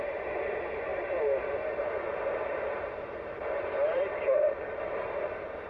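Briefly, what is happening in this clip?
Cobra 148GTL CB radio's speaker carrying another station's voice transmission, muffled and garbled amid static so that the words can't be made out.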